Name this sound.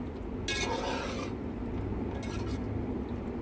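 frying food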